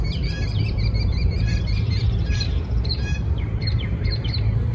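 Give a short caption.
Small birds chirping and calling in quick, repeated short notes, over a faint steady low hum.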